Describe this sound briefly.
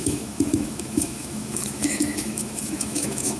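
Kitchen knife cutting through a pumpkin's rind.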